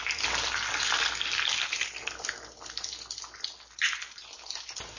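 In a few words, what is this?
frying pan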